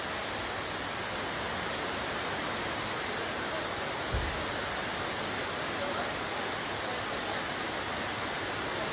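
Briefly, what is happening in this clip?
Heavy rain falling steadily as a dense, even hiss.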